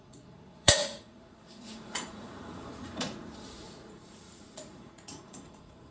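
Metal knocks and clatter as a motorcycle cylinder head and tools are handled on a steel workbench. One sharp clank about half a second in is the loudest, followed by a few lighter knocks and clicks.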